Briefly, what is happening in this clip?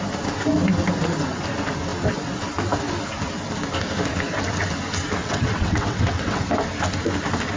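Chicken pakoras deep-frying in hot oil: a steady sizzle with scattered pops and crackles, and light clicks as a wooden spatula turns them in the pan.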